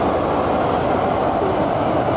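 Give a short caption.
Steady railway noise: a train of passenger coaches rolling slowly past close by, with steam hissing from a standing tank engine. The noise is continuous and even in loudness.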